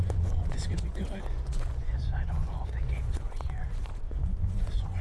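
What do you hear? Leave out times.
Footsteps through dry leaf litter and twigs on a forest floor, with brush rustling, in an uneven walking rhythm.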